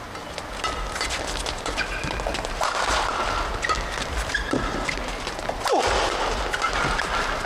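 Badminton doubles rally: rackets strike the shuttlecock sharply about once a second, starting about half a second in with the serve, with short shoe squeaks on the court floor between shots.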